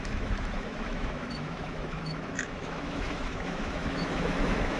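Sea water lapping and trickling around a kayak, with a few small splashes.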